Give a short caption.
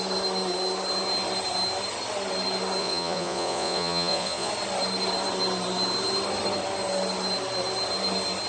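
Bissell PowerForce Helix upright vacuum running on carpet: a steady motor drone with a constant high whine, its lower hum wavering slightly in pitch as the machine is pushed along.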